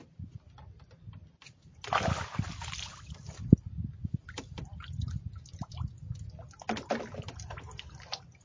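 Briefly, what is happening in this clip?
A hooked fish splashing as it is scooped up in a landing net and lifted out of the water, water streaming and dripping off the net's mesh.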